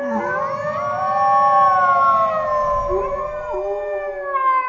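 Several wolves howling together in a chorus: long, slowly gliding calls at different pitches overlapping one another.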